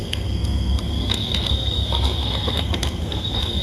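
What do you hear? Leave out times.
Cat crunching dry kibble, with many short sharp crunches scattered irregularly, over a steady low rumble.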